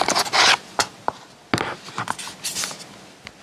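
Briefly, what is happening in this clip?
Fingertips rubbing and sliding over the aluminium lid of a MacBook Air, a dry hiss dotted with small taps.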